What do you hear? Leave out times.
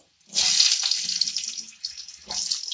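Potato pieces dropped into hot oil in a metal kadai, sizzling sharply on contact in several bursts.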